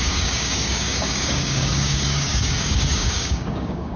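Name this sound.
train air brake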